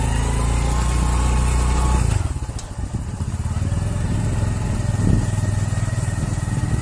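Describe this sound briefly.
Small motorcycle engine running as it is ridden.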